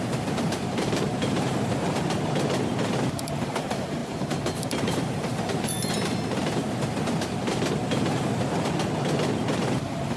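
Battery-powered toy steam locomotive pulling wagons along a plastic track: a steady rattling run full of fine clicks, fading away near the end.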